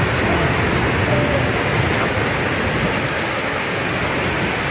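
Turpins Falls in high flow, a wide waterfall pouring over a rock wall into a foaming pool: a steady rush of falling water.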